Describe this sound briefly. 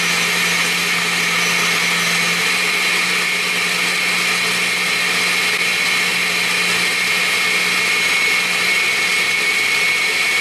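Countertop blender motor running steadily on its blend setting, mixing a thick cream-cheese cheesecake batter.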